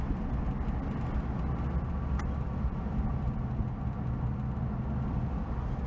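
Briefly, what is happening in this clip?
Old Volkswagen bus driving, heard from inside the cab: a steady, loud engine drone with road noise and a few light rattles and clicks.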